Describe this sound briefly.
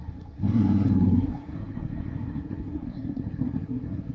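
Ducati XDiavel S's V-twin engine running under way.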